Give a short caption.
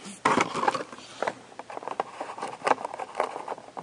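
Blister-packed Hot Wheels cards being handled and set down on a table: irregular bursts of rustling card and plastic, with sharp clicks and taps in between.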